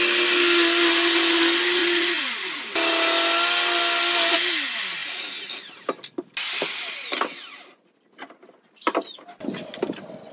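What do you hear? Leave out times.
Handheld electric circular saw cutting through pallet wood in four bursts, its motor tone falling as it spins down after the cuts. Short knocks and clatter of boards being handled come in between.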